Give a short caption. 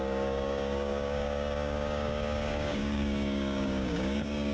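2016 Yamaha R1's crossplane inline-four with a cat-delete exhaust, ridden hard on track.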